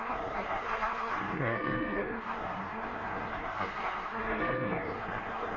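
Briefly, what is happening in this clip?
Rushing, splashing water around an inner tube carried down a water-park rapids channel, with water and wind noise hitting the microphone.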